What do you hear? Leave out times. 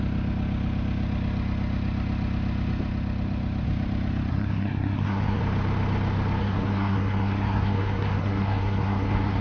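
An engine running steadily at idle, a constant low hum.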